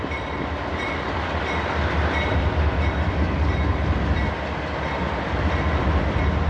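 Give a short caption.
Norfolk Southern freight train passing.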